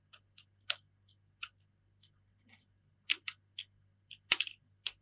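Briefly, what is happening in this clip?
Scattered small clicks, taps and crackles of a plastic pry tool and fingers working on the parts and battery inside an opened iPhone 7.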